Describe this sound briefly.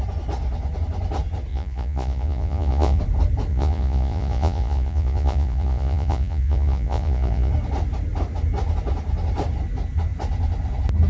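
A vehicle on the move: a steady low rumble of engine and road, with frequent rattles and knocks.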